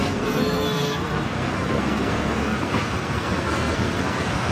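Mobile crane's engine running steadily while it holds a suspended milling machine. A short high tone sounds about half a second in.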